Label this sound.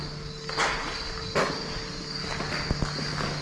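footsteps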